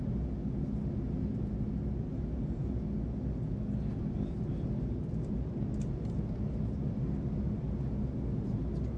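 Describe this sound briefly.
Steady in-flight cabin drone of a Boeing 787-9 heard from a window seat beside the engine: a deep, even rumble of GEnx-1B engine and airflow noise.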